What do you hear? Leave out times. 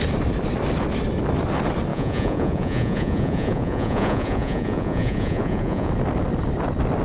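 Mumbai suburban electric local train pulling away from the platform and picking up speed, heard from its open doorway as a steady rush of wheels and wind.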